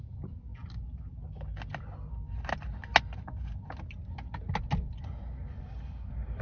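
Plastic water bottle handled and crinkled: a scatter of short crackles and clicks, the loudest a single sharp click about three seconds in, over a low steady rumble.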